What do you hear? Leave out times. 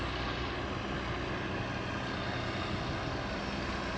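Low, steady engine drone of a large container ship under way close by, with water rushing along its hull.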